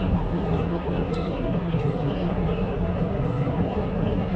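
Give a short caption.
Norfolk Southern diesel locomotive idling at a standstill, a steady low hum.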